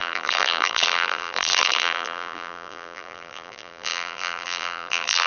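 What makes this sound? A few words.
pig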